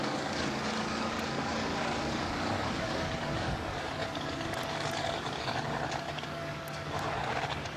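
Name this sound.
tractor engine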